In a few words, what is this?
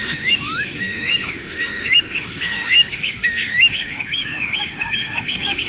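bird flock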